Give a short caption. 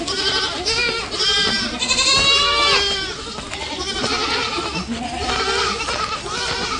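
A herd of goats, many of them young kids, bleating over and over, with several calls overlapping and hardly a pause.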